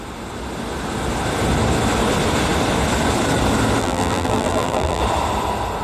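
Kintetsu 12410 series electric limited-express train running past at speed, wheels on rail: the rumble builds over about two seconds, stays loud while the cars go by, then fades as the train draws away.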